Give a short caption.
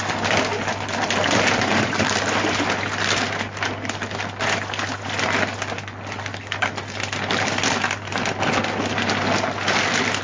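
Pond water splashing and lapping while thin plastic fish bags crinkle as they are handled at the water's surface, a dense run of small splashes and crackles, over a low steady hum.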